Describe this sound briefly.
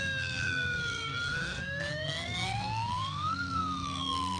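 A siren wailing.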